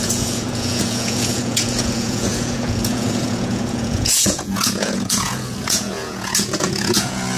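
Beyblade Burst spinning tops in a plastic stadium. The green Myth Odax 05 D55 TH26 spins alone with a steady whir until a second top lands with a loud clack about halfway through. Then come repeated sharp clacks, about two a second, as the two tops collide.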